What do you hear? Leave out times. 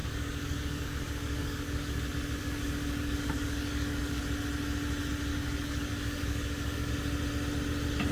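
John Deere 210G excavator's diesel engine running steadily.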